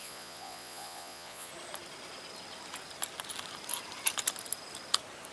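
Baitcasting rod and reel being handled: a scatter of small sharp metallic clicks and ticks, then a louder short rush of noise just before the end.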